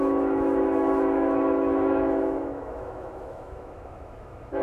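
Locomotive multi-note air horn sounding a long blast of about two and a half seconds, then a second blast starting near the end.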